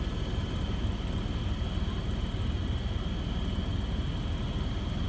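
Steady cabin noise inside a light aircraft in flight: a loud engine drone with a constant high whine over it.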